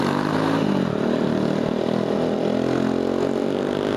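Motorcycle engine running under way. Its note dips slightly and then climbs near the end as the bike speeds up.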